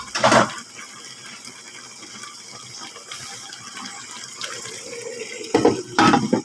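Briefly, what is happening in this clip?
A spatula knocks and scrapes against a nonstick wok as string beans and chicken liver are stirred, over a faint steady sizzle.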